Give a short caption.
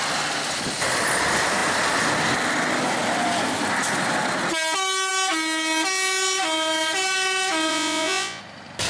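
Show lorry's diesel engine running through a large open exhaust pipe.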